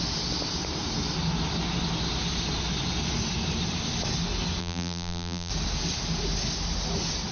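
Saddle-tank steam locomotive hissing steam as it moves off slowly, with soft, regular exhaust beats from about halfway through.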